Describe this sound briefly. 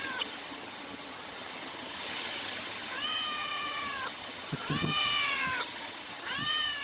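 Tabby kitten meowing over and over.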